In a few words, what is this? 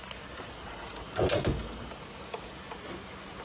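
pickup engine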